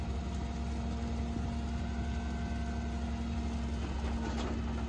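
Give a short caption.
Leach Sanicruiser rear-loader garbage truck running steadily while its container lift holds a steel dumpster tipped over the hopper, a constant engine and hydraulic drone. A few sharp metal knocks from the dumpster and packer stand out over it.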